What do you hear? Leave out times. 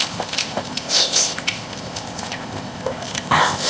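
Close-up wet chewing and smacking of a person eating braised lamb intestine.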